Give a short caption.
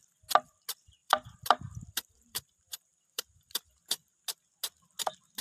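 Machete blade chopping the rind off a green jackfruit on a wooden board.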